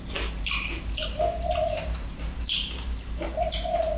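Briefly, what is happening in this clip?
Wet, close-up eating sounds: sharp clicks and smacks of mouth and fingers.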